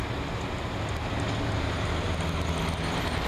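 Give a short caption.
Scania torpedo truck's V8 diesel engine pulling along the road, a deep engine note that shifts in pitch as the truck moves.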